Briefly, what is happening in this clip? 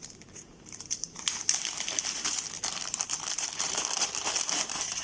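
Thin clear plastic bag crinkling as earphones are worked out of it.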